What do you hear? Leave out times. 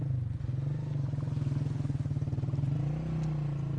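A vehicle engine running steadily while driving, its pitch rising and dipping slightly a few times.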